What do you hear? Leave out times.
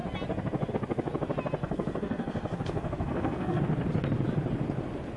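RAF CH-47 Chinook's tandem rotors beating in a rapid, even pulse as it flies past low.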